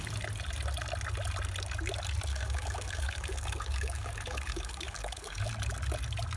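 Rainwater trickling off a roof edge and splashing into a plastic rain barrel, with a dense patter of drips and splashes. A low steady rumble runs underneath.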